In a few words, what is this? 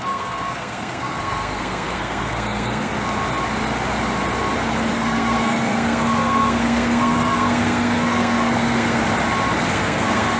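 truck engine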